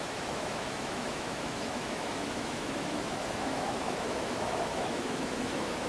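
After-rain city ambience: a steady, even wash of wind and wet noise with no distinct events.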